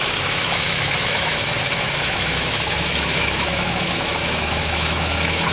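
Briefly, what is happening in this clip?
Water trickling steadily through an aquaponics system's pipes and clay-pebble grow beds.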